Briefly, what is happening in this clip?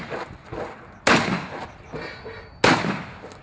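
Shotgun fired in a string of about eight loud shots, each with a short echo.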